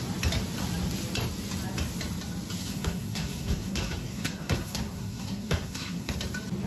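Onions and green chillies stir-fried in a black wok: a long-handled metal spatula scraping and knocking against the wok at irregular intervals, over sizzling. A steady low hum runs underneath.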